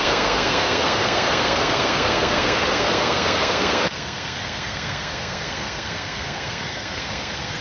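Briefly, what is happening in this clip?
Water spilling down the stone steps of a step dam, a steady loud rushing.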